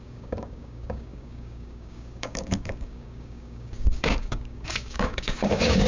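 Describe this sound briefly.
Small neodymium magnet balls (Neocube) clicking and clacking as sheets and blocks of them are snapped together and pressed into place by hand. The clicks come irregularly.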